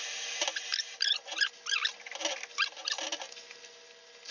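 Fresh vegetables being handled and put into a stainless steel pot of water, with a run of short squeaks and light pattering as the pieces rub and drop in. A steady hiss stops about a second in.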